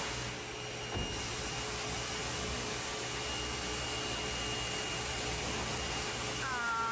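Steady running hum and hiss of car-wash equipment, pressure-washer pumps driving hand-held spray wands onto a car, with a single knock about half a second in and a brief high squeal near the end.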